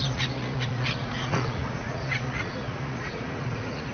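Birds calling: a scattered series of short, harsh calls, over a steady low hum.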